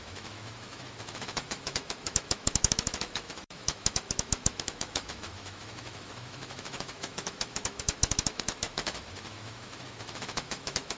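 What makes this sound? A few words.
bat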